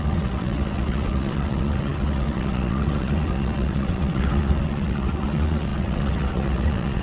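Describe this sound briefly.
Diesel locomotive engine running steadily at low revs, with several short hisses of air from the train's air brakes.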